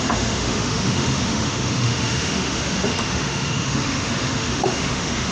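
Three light clicks from a rubber hose and its wire spring clip being handled and fitted onto a front-loading washing machine's plastic tub, the last one the sharpest, over a steady background hum.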